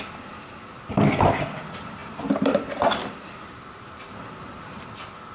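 Cardboard packaging being handled: three short clusters of scrapes and taps as the card insert is lifted out of the box and the parts beneath are touched.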